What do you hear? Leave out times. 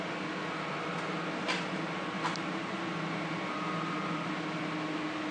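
Steady machine hum with several held tones, from equipment running at the CNC router.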